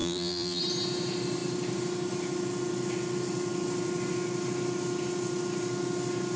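Automatic car wash heard from inside the car: water and foam spraying over the body and windscreen, over a steady machine hum. A brief high gliding squeal sounds near the start.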